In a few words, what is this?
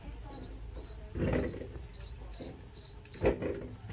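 cricket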